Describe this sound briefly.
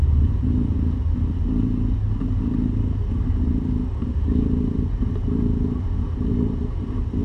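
Mother cat purring steadily while being stroked as she nurses her newborn kittens, a low rumble that swells and fades in an even rhythm with her breathing.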